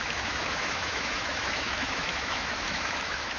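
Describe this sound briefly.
Small rocky brook running over stones in shallow rapids.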